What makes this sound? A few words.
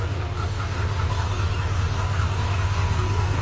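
diesel engine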